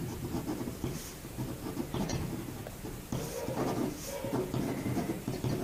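Ballpoint pen writing on a sheet of paper, faint irregular scratching strokes as the words are written out.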